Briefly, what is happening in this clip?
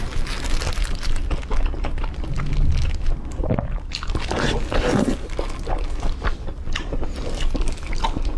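Close-up chewing and mouth sounds of someone eating soft, fatty braised pork belly, with many short, sharp smacking clicks throughout.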